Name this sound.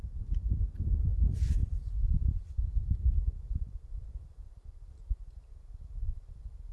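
rifle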